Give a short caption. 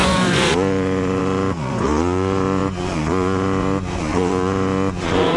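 Shifter kart engine at full throttle accelerating from a standing start.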